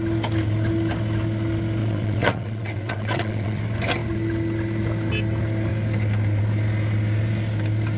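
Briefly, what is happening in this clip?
JCB 3DX backhoe loader's diesel engine running steadily under load as the backhoe digs and swings.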